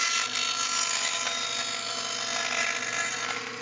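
Bandsaw running and ripping a thin wooden strip, a dense steady cutting noise with a faint fixed hum.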